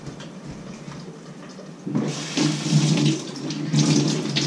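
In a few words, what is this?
water tap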